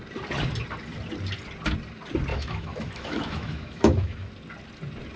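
Small boat adrift: water lapping at the hull under a few sharp knocks and taps from handling the rod and unhooking a small fish, the loudest knock about three and a half seconds in.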